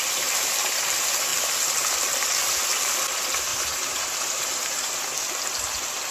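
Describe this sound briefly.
Marinated pork tocino sizzling and bubbling in its liquid marinade in a nonstick frying pan.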